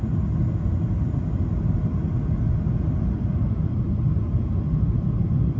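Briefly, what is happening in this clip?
Steady rumble inside the cabin of a Boeing 737-800 in flight, from its CFM56-7B engines and the airflow over the fuselage, heard at a window seat behind the wing.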